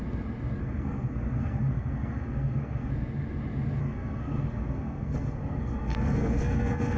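A steady low rumble. About five and a half seconds in comes a sharp click and then a little over a second of rustling: the camera being handled inside a canvas tent.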